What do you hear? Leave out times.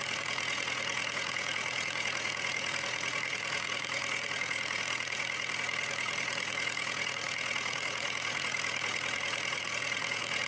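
Vintage 20 kW generator set's engine running steadily at constant speed.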